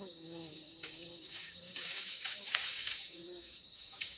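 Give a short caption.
Steady high-pitched drone of forest insects, broken by occasional knocks and clatters of heavy sawn ulin (Borneo ironwood) planks being handled and set down.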